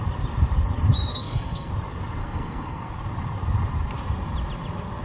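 A bird gives a short, high whistled call about a second in that steps down in pitch and then flicks back up, followed later by a few faint short chirps. Under it is a quiet outdoor background with a low rumble.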